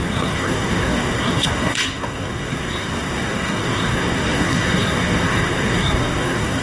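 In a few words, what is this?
bird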